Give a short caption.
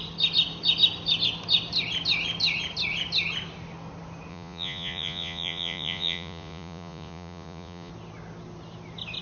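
Songbirds singing.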